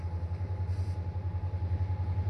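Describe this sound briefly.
GM diesel locomotives pulling in, their engines working harder with a steady low rumble and a faint rising whine, and a few clacks over rail joints.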